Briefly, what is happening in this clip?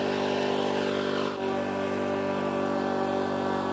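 Petrol walk-behind rotary lawn mower engine running at a steady speed as the mower is pushed along, lightly topping the lawn.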